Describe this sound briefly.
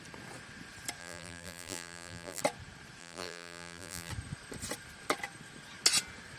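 A metal fork scraping grated coconut into boiling jaggery syrup in an iron kadai and stirring it, the fork clicking against the pan and plate. First come scattered taps and scrapes.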